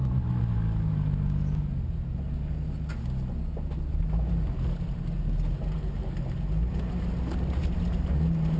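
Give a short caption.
Jeep engine running under load over rough ground, its pitch rising and falling as the throttle is opened and eased off, over a steady low rumble. A few sharp knocks come through now and then.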